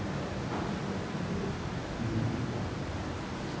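A pause in speech filled by a steady hiss of room tone and recording noise.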